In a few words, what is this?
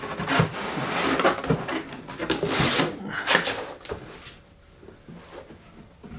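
cardboard box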